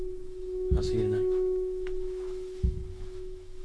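A steady, pure sustained tone, a drone held under the scene, with deep low thuds about a second in and again near three seconds.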